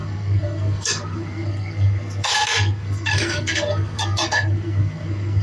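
Clicks and clinks of plumbing fittings being handled at a wall-pipe angle valve, with a louder, longer rattle about two and a half seconds in and a quick run of sharp clicks after it, over a low steady hum.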